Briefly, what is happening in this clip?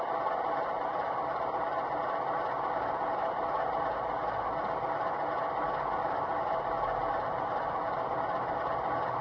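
Sound-fitted model diesel locomotive idling: a steady engine sound played through the model's small speaker.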